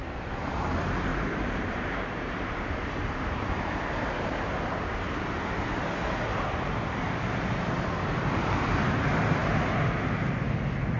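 Boeing 737-800's CFM56-7B jet engines at takeoff thrust as the airliner lifts off and climbs away: a steady rushing jet noise that swells about half a second in and is loudest near the end.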